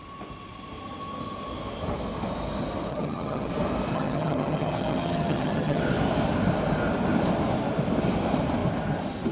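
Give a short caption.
Oslo Metro MX3000 train passing over a level crossing.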